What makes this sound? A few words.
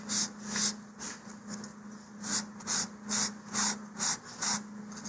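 sanding block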